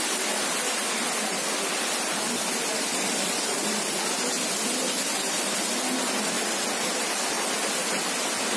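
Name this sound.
rain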